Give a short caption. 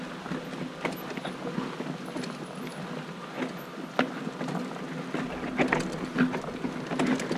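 Mountain bike riding over a dirt trail: a steady rolling noise from the tyres.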